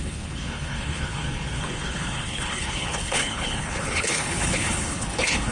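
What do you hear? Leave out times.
A motor vehicle passes.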